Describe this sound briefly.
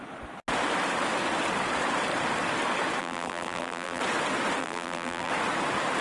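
Shallow, fast mountain river rushing over stones.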